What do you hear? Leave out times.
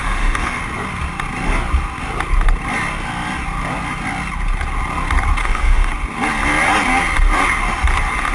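Off-road dirt bike engine heard from an onboard camera, revving up and down continuously as the bike rides a tight wooded trail, with low knocks and buffeting on the microphone.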